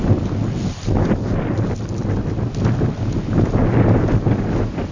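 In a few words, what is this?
wind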